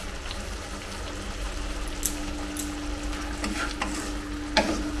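Egg curry gravy sizzling in a kadai while a spatula stirs it, scraping and knocking now and then against the pan. A faint steady hum comes in about one and a half seconds in.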